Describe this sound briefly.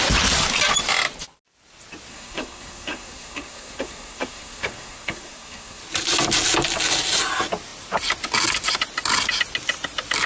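Kitchen knife cutting onion and meat on a wooden cutting board: irregular sharp taps of the blade on the board.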